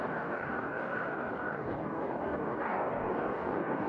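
Wind rushing over the microphone in flight under a paramotor wing, a steady rough noise, with a thin high whistle for about the first two seconds.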